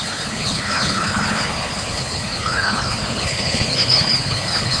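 Birds chirping: a steady run of quick, high chirps, with two lower rising-and-falling calls about a second and three seconds in, over a low rural background rumble.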